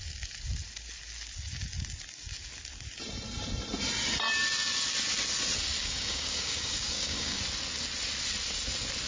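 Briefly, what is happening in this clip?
Pizza sizzling in a dark metal pan as it cooks.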